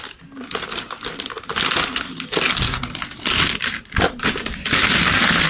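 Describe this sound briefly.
Clear plastic packaging of a pack of coloured craft sheets crinkling and rustling as it is handled and opened.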